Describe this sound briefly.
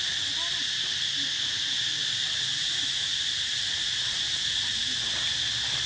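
Steady, unbroken high-pitched drone of an insect chorus.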